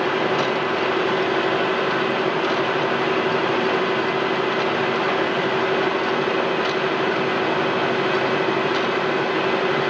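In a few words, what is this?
metal lathe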